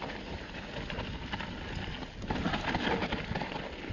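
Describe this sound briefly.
Trek Slash 8 full-suspension mountain bike descending a rain-soaked trail: steady tyre noise on wet dirt and rock, with the bike rattling and knocking over rough ground.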